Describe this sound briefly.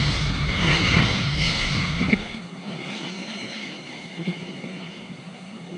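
A rigid inflatable dive boat under way on choppy sea.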